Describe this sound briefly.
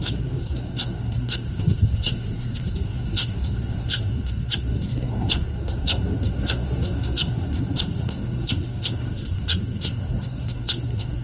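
A squirrel gnawing.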